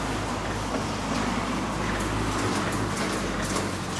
Barcelona - Petita Impremta (Small Printing Workshop)